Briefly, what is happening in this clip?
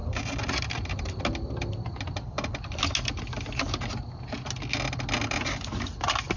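Irregular plastic clicks and rattles as wiring-harness connectors are unclipped and pulled from behind the climate control panel of a Mercedes-Benz W166 ML350 dashboard, over a low steady hum.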